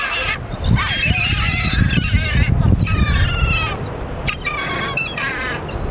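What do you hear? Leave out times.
A flock of gulls calling.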